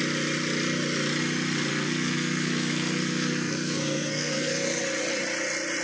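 Crawler-mounted rock drill rig drilling a hole in rock, a loud, steady mechanical din with the rig's engine humming underneath.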